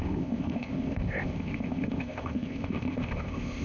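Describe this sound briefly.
Scuba diver breathing through a regulator, heard underwater.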